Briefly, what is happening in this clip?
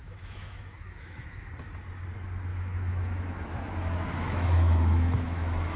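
A motor vehicle going past.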